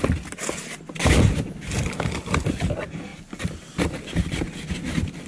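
Cardboard box dividers rustling and scraping as hands rummage through a box, with irregular small knocks and clicks, the sharpest about one and a half seconds in.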